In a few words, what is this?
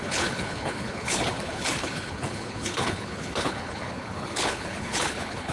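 train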